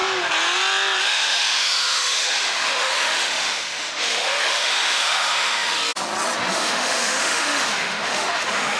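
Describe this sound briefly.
Drift cars sliding, their tires squealing through the slides while the engines rev up and fall back again and again as the throttle is worked.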